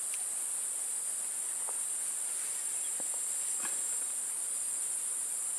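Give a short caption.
Steady high-pitched insect chorus, a continuous drone with no break, with a few faint ticks and a brief faint trill late on.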